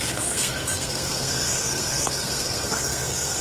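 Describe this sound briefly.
Insects buzzing steadily in a high, even chorus, with a few faint clicks.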